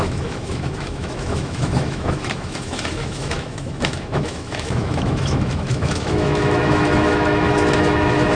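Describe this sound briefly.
Steady rumble and clatter of a passenger coach rolling on the rails, with clicks from the wheels.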